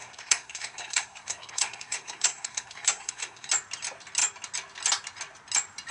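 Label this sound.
engine hoist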